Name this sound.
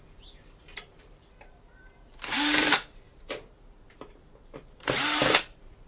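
power drill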